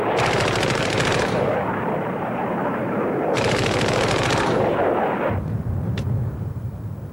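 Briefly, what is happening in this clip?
Aircraft cannon firing in two bursts of rapid automatic fire over a steady rushing noise.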